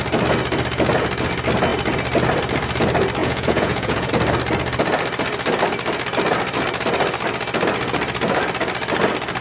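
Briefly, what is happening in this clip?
Stamps of a restored gold ore stamp mill pounding ore in the mortar box: a dense, steady clatter of heavy iron impacts in quick succession. A low hum runs beneath it and drops away at times.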